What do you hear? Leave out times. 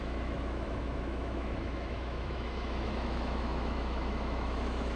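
Audi A6 2.0 TDI four-cylinder diesel engine idling steadily, with a constant low rumble.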